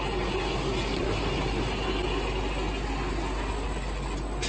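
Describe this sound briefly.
Automatic board painting line running: conveyor rollers and belts carrying a fiber cement board, a steady machine noise.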